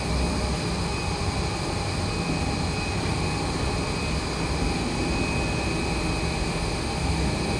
Brewery Moucha, sounds of brewing craft beer, Údolní, Praha-Praha, Czechia - Brewery atmosphere
The general brewery atmosphere when the processes are on-going and it's a question of waiting the appropriate amount of time.
Praha, Česko, 7 April 2022